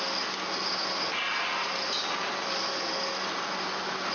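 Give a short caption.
Kobelco SK850 demolition excavator working its crusher attachment on concrete: the engine and hydraulics run steadily under load.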